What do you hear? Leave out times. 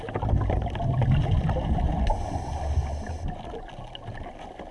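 Diver breathing underwater through a full-face mask.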